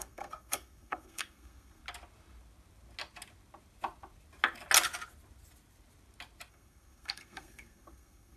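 Irregular metallic clicks and ticks of a T-handle hex key seating and turning in M4 socket-head screws as a ballscrew bearing block is tightened down. The loudest and longest comes about four and a half seconds in.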